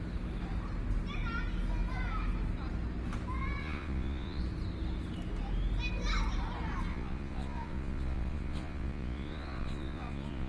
大安區民炤里, Taipei City - in the Park
Community-based small park, Children's play area
Sony PCM D50+ Soundman OKM II